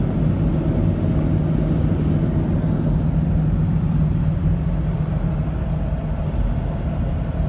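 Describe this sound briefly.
Inside the cab of a Ford F-350 Super Duty with a Triton V10 at highway speed: a steady engine and road drone.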